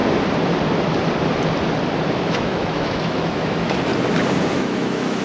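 Sea surf washing over a rocky shoreline: a steady rush of breaking water.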